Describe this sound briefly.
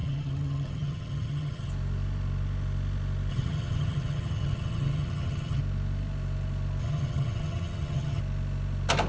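Komatsu PC80MR-3 midi excavator's diesel engine running steadily while the boom, arm and bucket are worked, with a thin steady whine over the engine.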